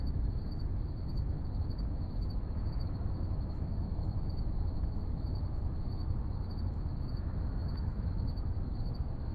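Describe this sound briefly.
Steady chorus of insects such as crickets, a high continuous pulsing trill, over a constant low rumble.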